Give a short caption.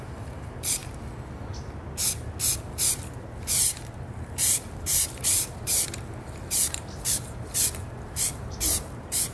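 Aerosol can of Rust-Oleum camouflage spray paint hissing in short bursts.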